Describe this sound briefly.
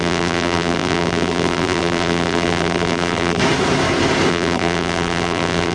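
Steady, even rushing noise of a kitchen appliance running.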